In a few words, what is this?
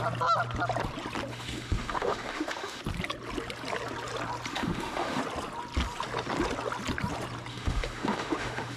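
goose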